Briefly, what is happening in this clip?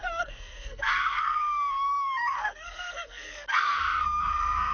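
Voices screaming in terror.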